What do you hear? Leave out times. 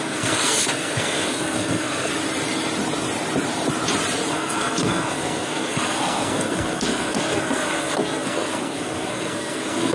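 Vacuum cleaner running steadily with a constant hum, with frequent short clicks and knocks as its hose nozzle works over a rubber car floor mat.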